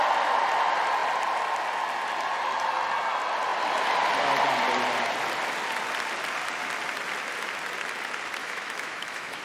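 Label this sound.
crowd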